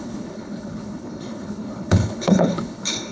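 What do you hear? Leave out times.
Plate and fork clinking and knocking on a table.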